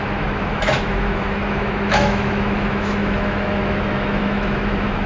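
A steady low hum with sharp clicks, one about half a second in, another about two seconds in, and a quick double click near the end.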